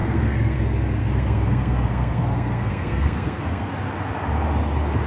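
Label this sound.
dump truck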